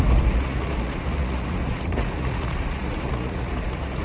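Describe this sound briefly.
A bus driving on a wet road in heavy rain, heard from inside: a steady mix of engine, tyre and rain noise.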